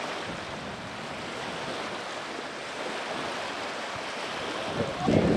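Steady wind noise with waves lapping on the shore, and a stronger gust buffeting the microphone near the end.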